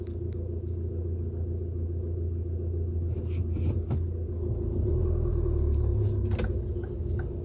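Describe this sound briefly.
Low, steady rumble of a car's engine and cabin as it idles and creeps forward in slow traffic, swelling louder a couple of times as it pulls ahead.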